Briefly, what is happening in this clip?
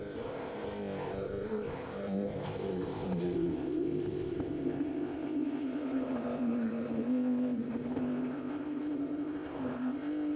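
Kawasaki ZX-6R inline-four engine at full race pace, heard on board.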